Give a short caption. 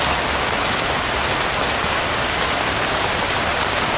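Steady rain falling, an even hiss dotted with the occasional tick of a single drop.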